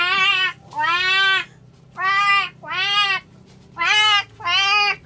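A young boy imitating a cat's meow with his voice: six meows in three pairs, each call rising then falling in pitch.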